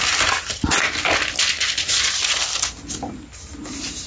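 Paper rustling and crinkling as the pages and tags of a handmade junk journal are turned and handled: a run of brief swishes that fades out about three seconds in.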